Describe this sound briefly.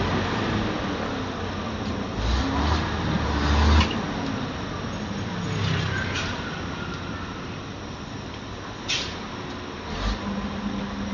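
City bus heard from inside, its engine running and rising and falling in pitch as it moves in slow traffic, over steady road noise, with a few short sharp clatters from the bus.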